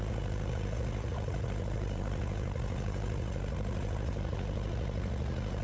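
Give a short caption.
Ferguson TED20 tractor's four-cylinder engine, running on petrol, pulling steadily along.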